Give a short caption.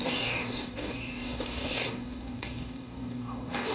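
Close-miked wet chewing and biting on a sauce-coated smoked chicken drumstick: soft squishy smacking with a few sharp clicks, over a faint steady hum.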